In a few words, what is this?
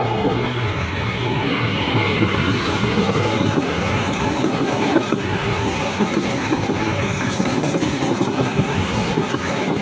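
train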